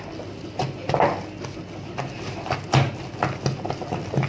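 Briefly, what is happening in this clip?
A hand squeezing and working soft cake dough in a glass bowl.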